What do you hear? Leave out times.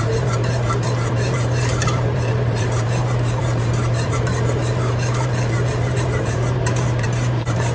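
A wire whisk stirring without pause in a pot of hot milk as the maseca mixture is poured in, a steady run of quick scrapes and clinks against the pot, kept up so the masa does not form lumps. A steady low hum runs underneath.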